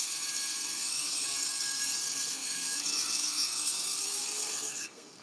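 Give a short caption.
Electric angle grinder with an abrasive disc grinding the steel centre disc of a tractor wheel rim: a steady, high-pitched hiss of abrasive on metal over the motor's whine.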